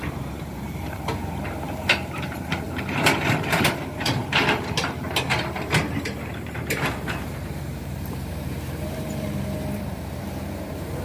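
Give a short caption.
A tracked hydraulic excavator's diesel engine runs steadily, with repeated metallic clanks and knocks from the machine as it works.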